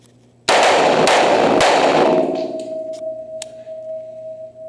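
Three AR-15 rifle shots in quick succession, about half a second apart, with heavy echo off the walls of an indoor range, followed by a steady ringing tone.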